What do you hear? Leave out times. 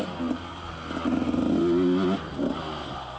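KTM 150 XC-W single-cylinder two-stroke engine revving in repeated bursts under throttle, each one climbing in pitch and dropping back between shifts and throttle lifts.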